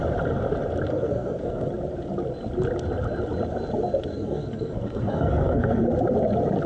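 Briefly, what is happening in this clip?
Scuba divers' exhaled bubbles from their regulators, bubbling and gurgling, heard underwater and muffled.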